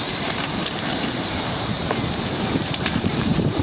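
Large bonfire of wooden planks and scrap burning hard, crackling and popping steadily with many small sharp snaps.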